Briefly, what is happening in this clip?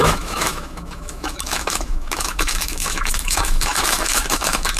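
Packaging crinkling and rustling as a foil trading-card pack is handled and torn open.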